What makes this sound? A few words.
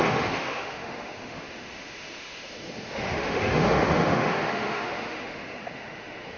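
ocean waves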